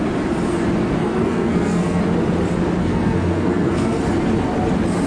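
MARC commuter train's bilevel passenger cars rolling past on the track: a steady rumble of wheels on the rails with a low, even hum.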